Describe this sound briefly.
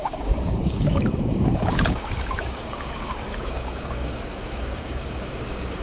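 River water running.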